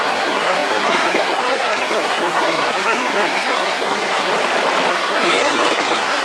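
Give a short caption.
Steady rush of water running over rocks in a stream or small cascade.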